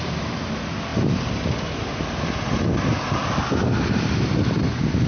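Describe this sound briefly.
Road traffic going around a roundabout: cars, pickups and minibuses passing one after another, with engine hum and tyre noise swelling and fading and engine pitch rising and falling as vehicles slow and pull away.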